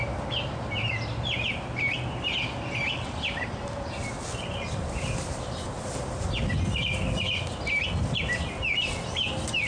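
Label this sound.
bird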